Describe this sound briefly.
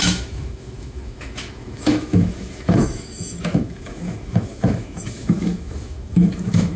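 Irregular plastic knocks and clicks as a hang-on-back aquarium filter is handled and fitted onto the rim of a glass tank.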